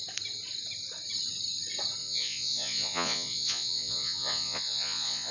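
Steady, high-pitched forest insect chorus, with a few faint ticks scattered through it.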